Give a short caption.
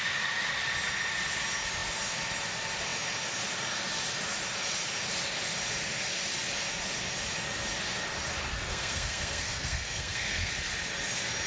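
Lockheed C-5 Galaxy's four turbofan engines at take-off power as it passes and climbs away: a high turbine whine that drops in pitch as it goes by, over steady jet noise.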